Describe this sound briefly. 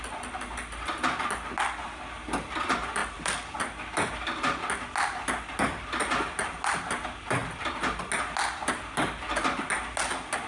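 Table tennis drill.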